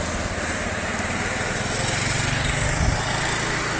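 Small vehicle engine running steadily at low speed, with road noise and a brief knock about three seconds in.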